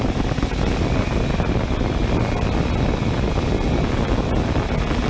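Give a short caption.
3DR Solo quadcopter drone's propellers running steadily, heard through its own onboard camera, mixed with wind noise on the microphone.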